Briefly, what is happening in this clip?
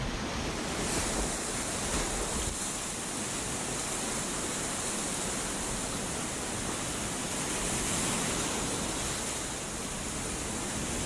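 Whitewater rapids rushing loudly and steadily around a kayak running them, with water splashing up at the camera.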